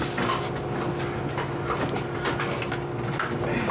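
Scattered light knocks and scrapes of hands working on the exhaust pipe under the car, with a sharp click about three and a half seconds in, over a steady low hum.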